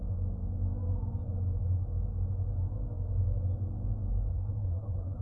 Coler Mountain Bike Preserve South Gateway Pavilion, Bentonville, Arkansas, USA - South Gate Pavilion Support
Geophone recording from metal support of South Gateway Pavilion at Coler Mountain Bike Preserve.
Benton County, Arkansas, United States, 8 October 2021